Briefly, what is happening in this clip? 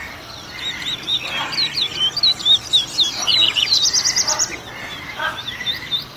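Caged towa-towa, a Guyanese seed finch, singing.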